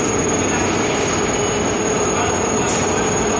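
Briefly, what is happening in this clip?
Roll forming machine running: its forming rollers and chain drive turning with a steady mechanical rumble and a thin high whine that steps slightly in pitch a few times.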